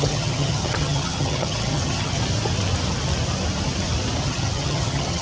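Steady rain falling on forest foliage, a constant hiss with a few sharper single drops landing close by in the first half.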